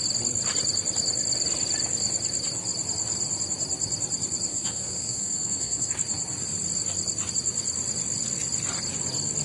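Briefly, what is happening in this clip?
Steady, high-pitched chorus of crickets and other night insects, unbroken throughout, with two separate high trilling voices.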